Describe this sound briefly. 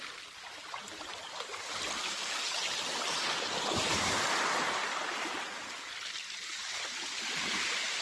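Small waves breaking on a pebble beach.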